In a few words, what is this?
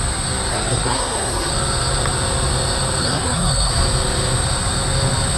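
drone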